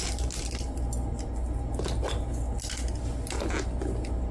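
Irregular light clicks and taps of small items, pens among them, being handled and packed into a handbag with an organizer insert.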